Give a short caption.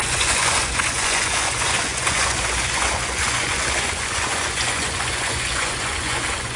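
A pond fountain's water jet splashing steadily back into the pond.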